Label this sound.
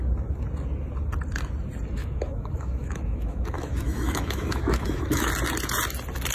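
plastic bag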